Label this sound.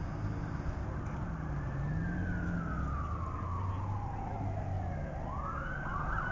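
siren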